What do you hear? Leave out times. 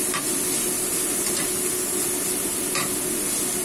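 Diced meat and scallions sizzling in oil in a nonstick frying pan, stirred with a stainless-steel spatula that scrapes and clicks against the pan now and then.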